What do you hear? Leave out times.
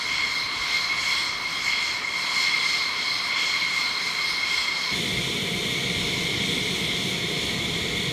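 Military jet engines running on the flight line: a steady high-pitched whine made of several held tones.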